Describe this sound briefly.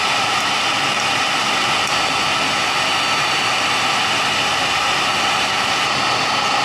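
IKAWA Home hot-air coffee roaster running mid-roast: its fan blows steadily through the roast chamber, keeping the beans swirling, with a high whine on top.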